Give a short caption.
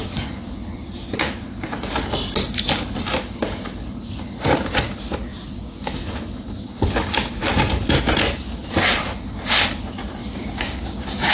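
Hard plastic panels and the clear hinged lid of a folding shoe box clicking and tapping as they are handled and snapped together.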